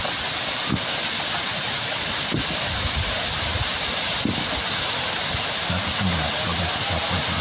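A steady high hiss with four short knocks spread through it, from a knife cutting and tapping into ripe mangoes.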